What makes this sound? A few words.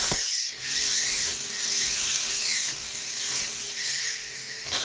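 dental handpiece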